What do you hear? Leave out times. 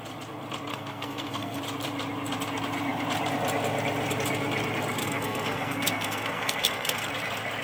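Miniature railway train running on 5-inch gauge track: heard from aboard, the wheels rumble and click over the rails.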